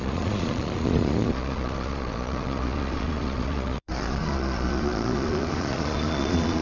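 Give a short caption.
Diesel engine of an MSRTC ordinary bus running steadily as the bus pulls out and drives, heard from the front of the cabin beside the engine cover.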